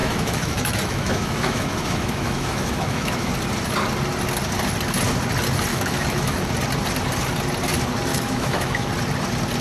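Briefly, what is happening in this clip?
Roller coaster train rolling out of the station and starting up the chain lift hill, with a steady mechanical rumble and clatter.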